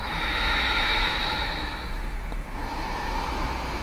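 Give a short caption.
A woman's slow, audible breathing while holding a yoga pose.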